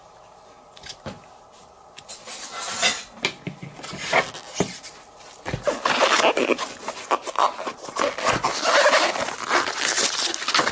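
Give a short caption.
Gloved hands handling a GoPro Hero 5 camera, its plastic frame and its cardboard box and plastic bag: irregular clicks, rubbing and rustling, busiest in two stretches, over a faint steady hum.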